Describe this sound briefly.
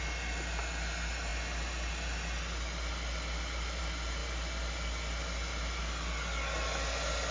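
Handheld heat gun blowing hot air over wet epoxy resin.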